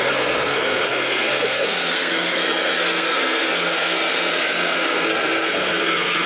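Dyson Supersonic hair dryer running steadily: a rush of air with a thin high whine, its lower hum shifting about one and a half seconds in.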